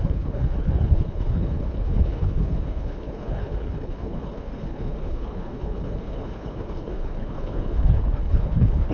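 Wind buffeting the microphone of a moving bicycle: a gusty low rumble, strong at the start, easing off midway and rising again near the end.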